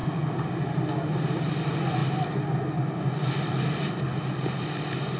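Steady low background rumble with faint hiss, swelling slightly twice in the middle: outdoor ambience.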